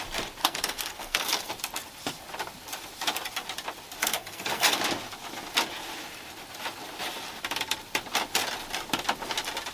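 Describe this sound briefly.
Thin bamboo strips rustling, clicking and scraping against each other and the split-bamboo floor as they are threaded over and under by hand, weaving a mat. A dense, irregular crackle that gets busier at times.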